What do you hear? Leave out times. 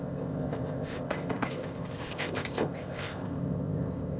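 Steady low hum of a kitchen appliance or fan.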